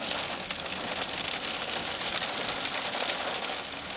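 Heavy rain pelting a car, a dense steady patter, with the car's engine running underneath.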